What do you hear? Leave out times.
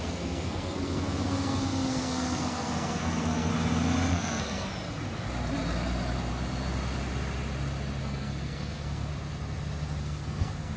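Tow trucks driving past one after another, their engines pulling away through the gears: engine pitch climbs.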